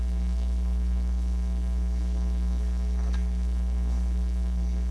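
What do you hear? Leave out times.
Steady electrical mains hum through the church sound system, a low drone with a buzzy stack of evenly spaced overtones, picked up as the video playback line is brought in.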